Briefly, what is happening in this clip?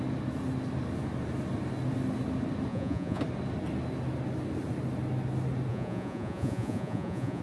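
Steady low hum and rumble of a store's refrigerated display cases, swelling and easing a little, with a few faint clicks.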